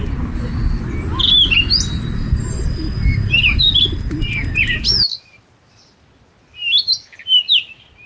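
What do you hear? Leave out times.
Small songbirds chirping and twittering in quick, short, high calls.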